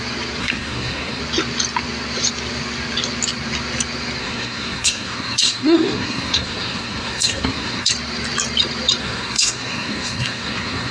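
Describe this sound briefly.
Close-up eating by hand: irregular wet mouth clicks and smacks while chewing.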